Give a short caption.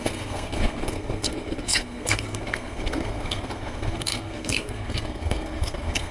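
Close-miked mouth sounds of chewing and lip-smacking: a scatter of sharp, wet clicks over a low steady hum.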